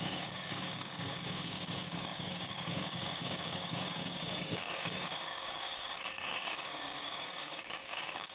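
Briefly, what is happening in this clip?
Flux-core arc welding on thin sheet steel: the arc crackles steadily for almost the whole stretch.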